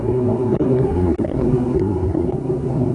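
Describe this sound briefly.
Cabin sound of a 2010 Acura TSX with a K24 2.4-litre four-cylinder and CT-Engineering Icebox intake, driving: a steady engine drone with road rumble.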